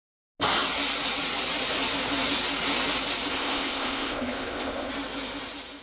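Burning fuse fizzing and hissing steadily as it throws sparks. It catches suddenly about half a second in, then fades and cuts off just before the end.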